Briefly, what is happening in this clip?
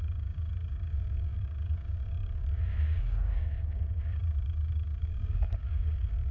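Steady low rumble of a car being driven, the engine and road noise heard from inside the cabin.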